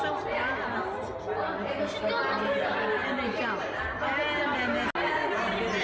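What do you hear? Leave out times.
Indistinct chatter of several voices echoing in a large indoor hall.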